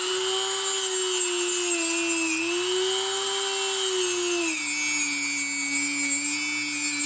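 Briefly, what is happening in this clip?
Dremel rotary tool running at high speed, cutting through the nickel strip links spot-welded across the cells of a Makita lithium-ion battery pack. Its whine dips in pitch several times as the bit bites into the metal and rises again as the pressure eases, with a grinding hiss over it.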